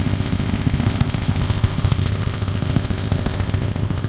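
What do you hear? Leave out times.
Small engine of a modified off-road riding lawn mower running steadily as it crawls along the trail.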